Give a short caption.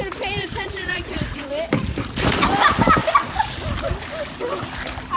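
Children's high voices shouting and calling out over water splashing in a swimming pool.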